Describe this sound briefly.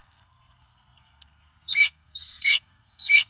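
Wild birds calling: scattered small chirps and whistles.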